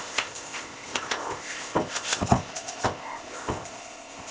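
Steady low machine hum at several fixed pitches, with scattered light knocks and taps.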